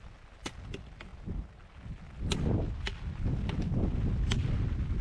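Dry branches on a dead log snapping by hand: about eight sharp cracks spread irregularly. A low wind rumble on the microphone grows louder about halfway through.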